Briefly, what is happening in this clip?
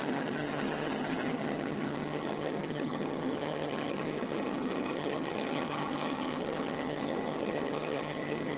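Passenger train passing close by at speed.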